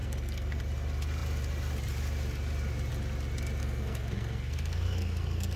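Vehicle engine running steadily while driving a rough dirt track, with hail ticking irregularly on the windshield and cab.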